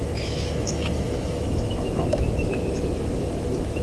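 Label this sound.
outdoor ambience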